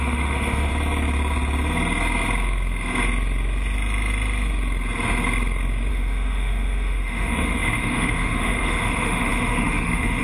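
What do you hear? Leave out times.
Sport ATV (quad) engine running hard under throttle.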